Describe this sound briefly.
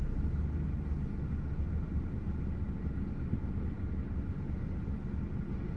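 Steady low rumble and hum of an automatic car wash heard from inside the car's cabin, with water and foam running over the glass.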